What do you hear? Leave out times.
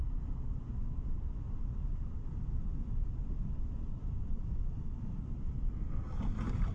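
Steady road and wind noise inside a Fiat car cruising at speed, a constant low rumble.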